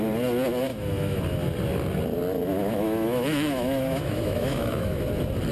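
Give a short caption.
A 250-class motocross dirt bike engine revving hard, heard close up from on board, its pitch climbing and dropping again and again as the throttle is worked through the jumps and gears, over a constant rushing noise.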